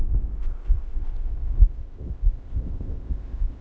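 Wind of about 20 to 25 miles an hour blowing across the camera microphone: a loud, uneven low rumble.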